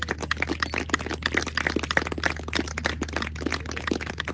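Wedding guests applauding, many hands clapping at once, as the couple kiss after being pronounced husband and wife.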